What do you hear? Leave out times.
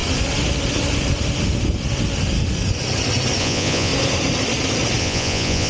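RC car driving fast over sand, its drivetrain and tyre noise mixed with steady wind rumble on the microphone.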